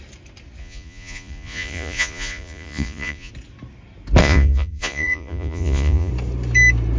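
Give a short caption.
Keys jangling and clicking.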